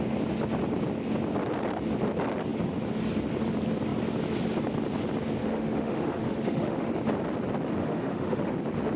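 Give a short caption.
Motorboat engine running steadily under way, a constant low hum over the rush of water along the hull and wind on the microphone.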